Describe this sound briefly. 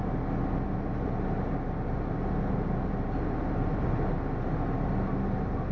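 Interior sound of a Hino PDG-KV234N2 city bus running, with its diesel engine note steady under road and cabin noise.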